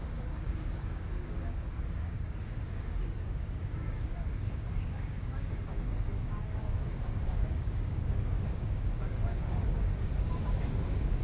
Sec., Datong Rd., Xizhi Dist., New Taipei City - Bus stop